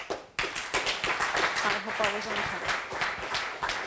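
Audience applauding: dense clapping breaks out abruptly just after the start and keeps going at a steady level.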